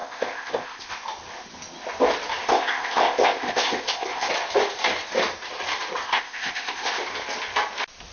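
A puppy eating dry kibble from a bowl: a quick, irregular run of crunching and chewing, louder from about two seconds in.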